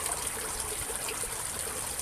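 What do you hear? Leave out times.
Steady splashing and churning of water as a dense crowd of hungry red tilapia feed at the surface of a tarpaulin pond, with many small slaps and plops throughout.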